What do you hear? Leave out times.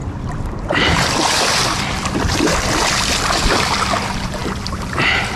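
Water splashing as a hooked fish thrashes at the surface beside a kayak, with wind on the microphone and a steady low hum underneath.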